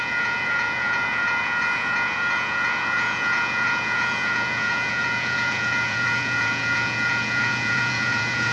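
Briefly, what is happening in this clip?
Grade-crossing warning bell ringing steadily in an even pulse as a diesel freight train approaches.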